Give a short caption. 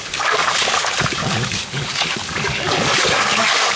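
Hands splashing and squelching in shallow muddy water while groping for fish in the mud, with irregular small splashes and drips.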